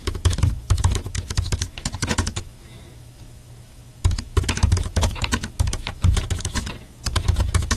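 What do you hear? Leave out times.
Typing on the built-in scissor-switch keyboard of a 2021 14-inch MacBook Pro.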